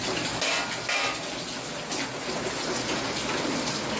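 Two sharp metallic clanks of a utensil against a metal cooking pot, about half a second apart, each ringing briefly, over a steady hiss of rain.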